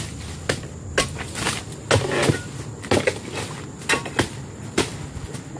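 Oil palm harvesting chisel (dodos) on a long pole chopping into the bases of oil palm fronds: about ten sharp strikes, one every half second to a second.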